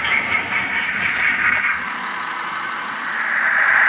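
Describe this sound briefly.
Model trains running on a layout.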